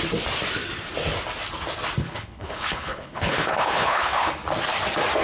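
Soft rustling and crinkling of a rolled diamond-painting canvas being rolled backwards by hand to flatten its poured-glue curl, with small handling clicks.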